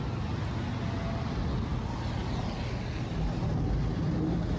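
Traffic on a rain-wet street: a steady hiss of tyres on wet road, with a car passing close and louder about three and a half seconds in.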